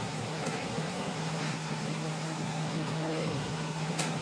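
Background noise: a steady low hum under an even hiss, with a couple of faint clicks and no clear sound event.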